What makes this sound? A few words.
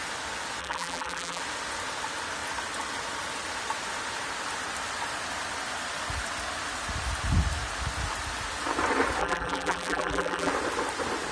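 rain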